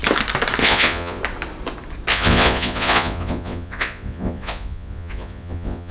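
Wrapping of a bouquet of flowers crinkling as it is handled, in two bursts of about a second each, at the start and again about two and a half seconds in, with a few single crackles between.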